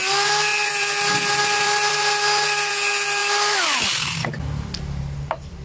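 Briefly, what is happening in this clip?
Small electric grinder spinning up with a rising whine and cutting metal with a loud hiss, trimming off a short length of a connector's thread.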